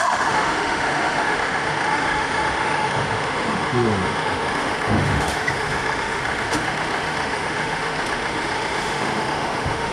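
A safari jeep's engine running close by, starting abruptly and cutting off about eleven seconds later, with a low sound falling in pitch about three and a half to four and a half seconds in.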